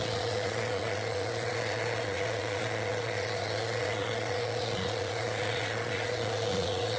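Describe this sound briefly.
Vacuum cleaner running steadily with a bristle dusting brush on its hose, the airflow sound shifting as the brush is worked over a plastic surface picking up small debris.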